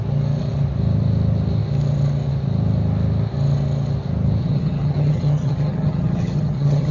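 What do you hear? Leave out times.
A kitten purring close to the microphone.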